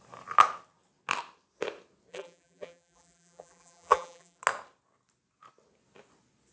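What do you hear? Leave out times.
A person biting and chewing a chunk of chalk close to a clip-on microphone.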